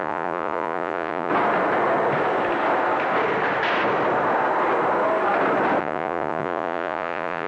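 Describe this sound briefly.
Victorian steam beam pumping engines running.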